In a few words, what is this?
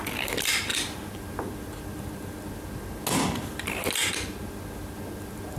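desoldering pump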